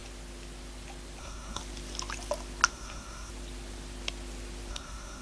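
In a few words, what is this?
wax pouring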